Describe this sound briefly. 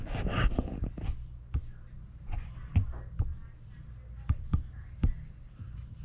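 Scattered sharp clicks and light knocks.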